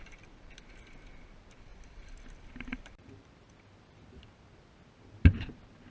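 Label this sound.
fish handling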